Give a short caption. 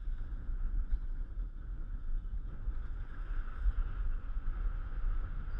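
Steady wind rumble buffeting the camera's microphone over choppy water, with a constant rushing noise and no distinct splashes.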